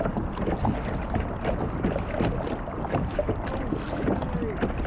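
Kayak paddling: a double-bladed paddle dipping and splashing in the water with water sloshing around the hull, in a steady run of irregular small splashes.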